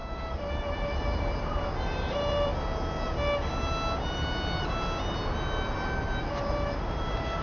Central Park, Shinjuku-ku, Tokyo - violin practice
lady practicing violin in a small arbor. unfortunately finished as soon as I walked by with the recorder. (roland -r07)